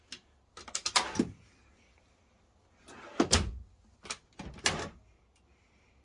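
Wooden dresser drawers and a cabinet door in a camper bedroom being pulled open and pushed shut. Each stroke ends in a sharp knock: a loud one at the start, a few around a second in, another loud one about three seconds in, and two more shortly after.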